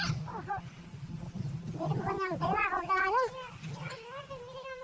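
Goat caught in a gate bleating in distress: several short quavering cries from about two seconds in, then one longer wavering bleat near the end.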